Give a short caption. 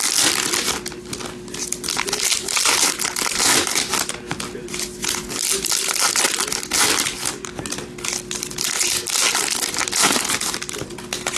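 Foil trading-card pack wrappers being torn open and crinkled by hand, in repeated crackling bursts with short pauses between packs.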